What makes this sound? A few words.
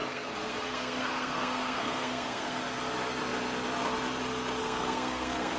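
shop vacuum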